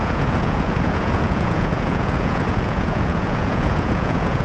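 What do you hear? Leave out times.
Steady in-flight cabin noise of a high-wing light aircraft: piston engine and propeller running with rushing air, an even, deep rumble that does not change.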